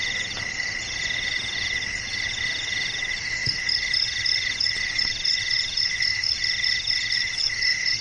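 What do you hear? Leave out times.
Night chorus of crickets and other calling insects, several rhythmic trills and chirps overlapping.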